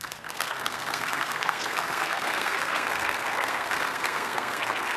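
Audience applauding, swelling in quickly and holding steady.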